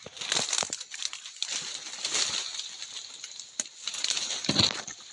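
Footsteps crunching and rustling through leaf litter and brush in an irregular series, loudest about four and a half seconds in, over a steady high-pitched insect chorus.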